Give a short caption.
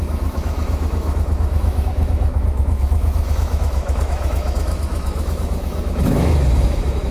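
Honda NT650V Deauville's V-twin engine idling steadily.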